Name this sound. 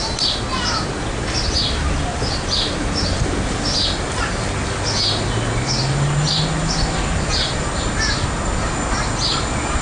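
bird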